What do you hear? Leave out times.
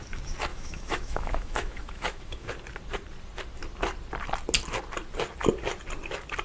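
Close-miked bites and chewing of crisp watermelon.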